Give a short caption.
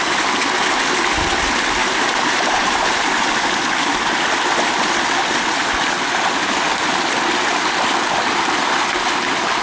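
A small mountain stream running over rocks: a steady rush of flowing water.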